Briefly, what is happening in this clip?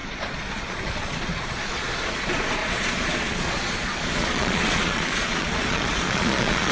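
Building collapse: a steady rush of falling masonry and rubble as a house comes down.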